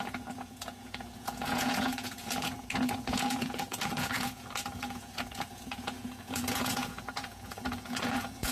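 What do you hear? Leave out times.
Plastic packaging of a bag of frozen mandu crinkling in irregular bursts as it is handled and opened, over a faint steady hum.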